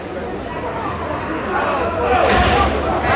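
Indistinct chatter of voices in an ice rink, with a short rush of noise about two seconds in and a steady high tone starting near the end.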